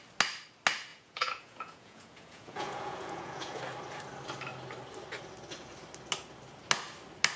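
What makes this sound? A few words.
hammer on anvil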